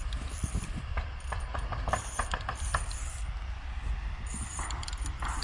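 Small spinning reel on a light ice-fishing rod clicking in irregular bursts while a hooked steelhead is fought on light line, turning into a denser rasping stretch near the end.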